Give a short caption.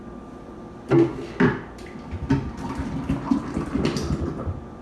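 A blended protein shake gurgling as it is poured from a blender jar into a bottle, with a few sharp knocks as the jar is lifted off its base and knocked against the bottle.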